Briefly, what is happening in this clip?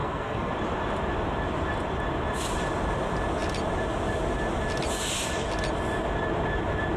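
Class 66 diesel-electric freight locomotive approaching with a freight train, its two-stroke EMD V12 engine running and its wheels rumbling on the rails, growing steadily louder.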